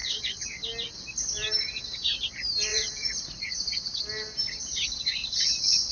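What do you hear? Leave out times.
Outdoor birds and insects calling together.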